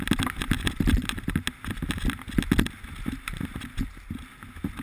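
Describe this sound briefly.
Mountain bike ridden fast down a rough dirt trail: a continuous, irregular clatter of knocks and rattles as the bike bounces over the bumps, over a low rumble of wind rushing on the microphone.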